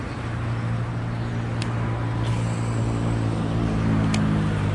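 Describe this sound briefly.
Road traffic: motor vehicles passing.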